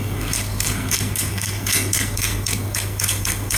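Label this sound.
nut and bolt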